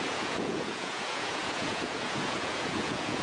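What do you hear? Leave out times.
A waterfall pouring into a pool inside a rock cave.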